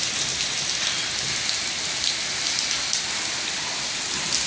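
Heavy rain pouring steadily onto a wet street, sidewalk and lawn, an even hiss.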